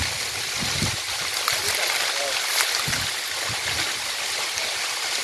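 Grass and brush fire burning, a steady rushing hiss with scattered small crackles. A few low thumps come near the start and again about three seconds in.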